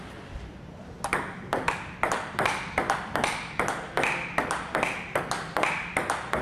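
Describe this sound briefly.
Table tennis rally.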